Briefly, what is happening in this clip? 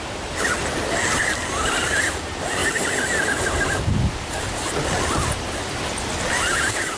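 Electric motors and gears of RC rock crawlers whining as they climb, the pitch rising and falling in several spells with the throttle, over wind buffeting the microphone.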